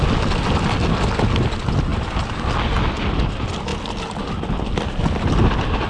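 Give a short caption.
Wind rumbling on the camera microphone over the hiss and crunch of mountain bike tyres rolling fast down a dirt trail, steady and loud with a few brief drops.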